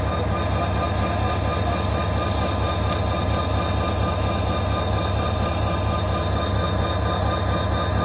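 Diesel locomotive of a standing freight train idling close by: a steady, unchanging low engine rumble.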